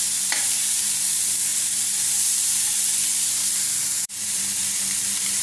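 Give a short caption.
Sliced vegetables and boiled eggs sizzling in hot oil in a frying pan, stirred with a metal spoon, with short scrapes and clinks of the spoon against the pan. A steady low hum runs underneath.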